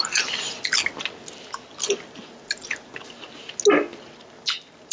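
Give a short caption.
Close-miked chewing and biting of Korean fried chicken, with many sharp clicks and crunches from the mouth.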